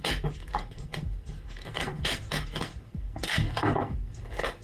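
Duct tape being pulled off the roll and torn, a series of short, irregular rips.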